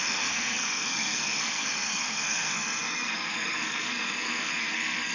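Sony CRT television's speakers playing loud, steady no-signal static hiss, which cuts off abruptly at the very end. The static shows the replaced speaker is working again; there is no cable TV signal.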